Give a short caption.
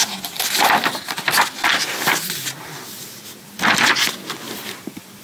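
Sketchbook paper being handled and its pages turned: several short, loud rustles and flaps.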